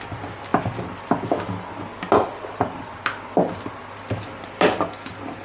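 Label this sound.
spatula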